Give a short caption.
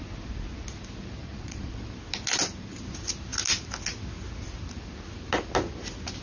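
Metal tweezers tapping and scraping on a clear sticker laid on a small notebook page, with crinkles of the sticker film.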